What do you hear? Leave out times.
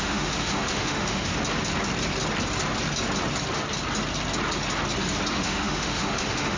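Tractor running a Massey Ferguson 120 square baler off its PTO shaft: a steady low engine drone with rapid, continuous metallic clattering from the baler's moving parts.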